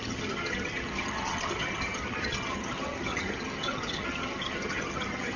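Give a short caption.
Aquarium water bubbling and trickling steadily, the sound of the tank's aeration and water circulation, with a couple of faint clicks.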